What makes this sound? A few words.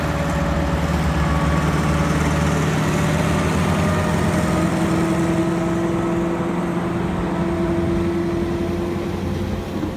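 diesel locomotive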